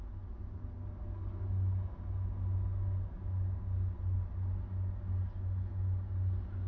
Maribor, Slovenia - one square meter: electrical box
atop the concrete wall sits one ruined electrical box, with various holes in the side in which a small microphone can be placed. all recordings on this spot were made within a few square meters' radius.